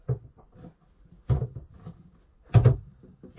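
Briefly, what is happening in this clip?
Bathroom wall cabinet and fittings being handled in a small motorhome washroom: a run of light knocks and clicks of doors and latches.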